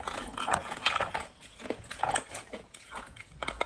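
A hard, clear block of ice making many sharp cracks and clicks, with a few short squeaks, as it is pulled from a silicone mold and bitten.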